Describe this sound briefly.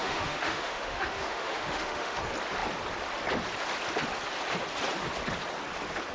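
Canoe running a set of swifts: rushing, churning river water around the bow, with irregular slaps and splashes of water against the hull and some wind on the microphone.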